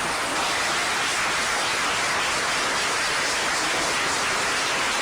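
Audience applauding, a loud, steady, dense clapping with no break.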